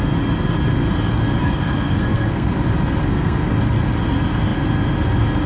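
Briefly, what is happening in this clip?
Steady drone of an aircraft in flight, heard from on board: an even low rumble with faint steady high-pitched whines over it.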